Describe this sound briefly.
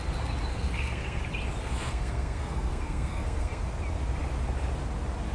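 Outdoor ambience.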